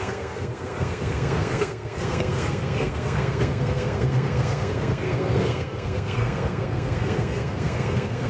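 Double-stack container well cars of a freight train rolling steadily past close by: a continuous heavy rumble of steel wheels on rail with clatter.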